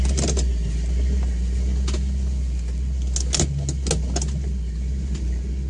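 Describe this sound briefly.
Off-road 4x4's engine running steadily at low speed as it crawls up a rocky trail, heard from inside the cabin.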